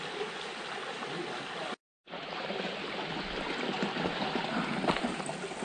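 Shallow rocky stream running steadily over stones. The sound drops out for a moment about two seconds in, and a few light knocks come near the end.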